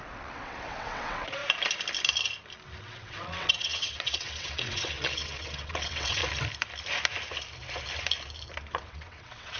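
Granola clusters poured from a foil bag into a ceramic bowl: many small, quick clinks and rattles against the bowl. A low hum runs underneath and cuts off about six and a half seconds in.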